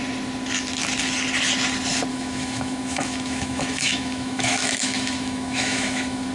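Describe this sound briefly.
Handling noise from an unplugged AEG UltraOne vacuum cleaner: irregular sharp plastic clicks and knocks as its cover and filter compartment are opened and worked. Between them, a packing sheet and a paper label rustle and crinkle.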